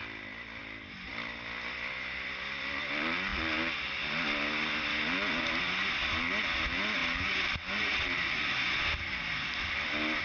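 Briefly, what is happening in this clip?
2011 Kawasaki KX250F's four-stroke single-cylinder engine under hard riding.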